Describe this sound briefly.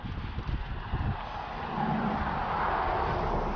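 A vehicle passing on the road.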